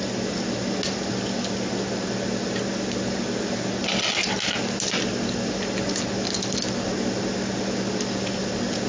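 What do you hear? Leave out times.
Short plastic clicks and snaps as the small torch light housing of a car key is handled and pressed back together, with a little jangle of the key.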